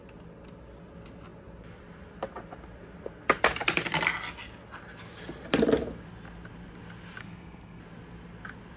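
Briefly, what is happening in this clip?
Clicks, taps and scrapes of a screwdriver and hands working on a laptop's plastic underside and the hard drive's metal caddy: screws being undone, the drive-bay cover coming off and the drive being lifted out.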